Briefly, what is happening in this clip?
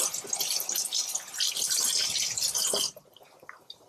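Tomato sauce being ladled from a stainless steel pot over cabbage rolls in a slow cooker: the sauce splashes and drips, and the metal ladle clinks against the pot, in short bursts with pauses between.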